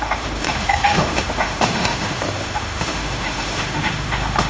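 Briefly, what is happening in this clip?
Hoe chopping into hard clay soil: about half a dozen sharp strikes at uneven intervals, with the crumble of loosened earth between them.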